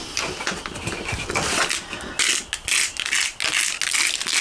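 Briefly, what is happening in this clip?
Pink butcher paper crinkling and rustling as raw steaks are handled and seasoning is pressed into them by hand, in irregular crackly bursts.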